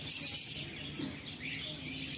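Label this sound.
budgerigar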